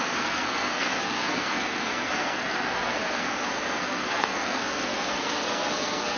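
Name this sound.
noise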